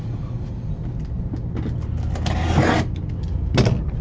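The plastic wrap of a small cardboard trading-card box being torn open by hand: light rustling and scraping, with a louder tearing rasp lasting most of a second about two and a half seconds in and a short sharp crackle just before the end.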